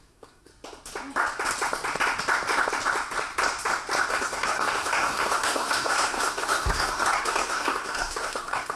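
Small audience applauding, starting about half a second in and dying away near the end.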